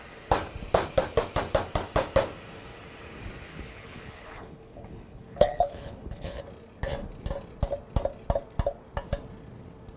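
A metal spoon clinking against metal cookware in two runs of quick strikes, about four a second: a short run near the start and a longer one in the middle. Canned diced tomatoes are being scraped in and stirred into the pot of sweet potato soup.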